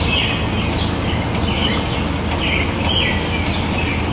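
Small birds chirping faintly, short chirps about once or twice a second, over a low steady hum.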